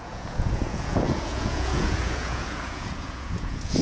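Wind buffeting the microphone, a low rumbling noise that swells about half a second in and eases off near the end.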